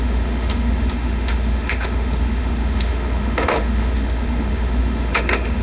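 Light clicks and taps from makeup items being handled, irregular and scattered, with the loudest tap about three and a half seconds in and a quick double click near the end, over a steady low hum.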